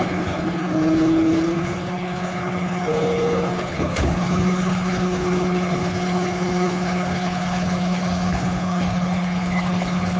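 Mack garbage truck running with its McNeilus rear-loader hydraulic packer cycling: a steady mechanical drone, with two sharp metal clanks, one right at the start and one about four seconds in.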